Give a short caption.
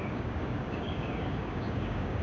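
Steady outdoor city ambience: a constant low traffic rumble with many small birds chirping over it.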